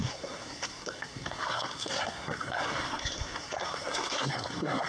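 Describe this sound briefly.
Kayak paddle dipping and splashing in calm water, stroke after stroke, with water dripping off the blades, over a faint steady high-pitched background.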